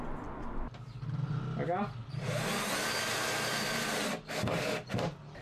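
Cordless drill running steadily for about two seconds, boring into the plywood and wooden batten of a cabinet, followed by two sharp knocks.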